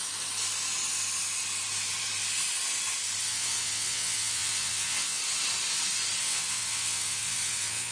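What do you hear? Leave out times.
CNC plasma cutting torch hissing steadily as its arc cuts steel plate, with a low hum underneath.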